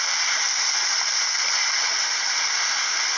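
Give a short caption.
Slices of beef sizzling in a small frying pan on an Iwatani single butane burner: a steady hiss with scattered small pops.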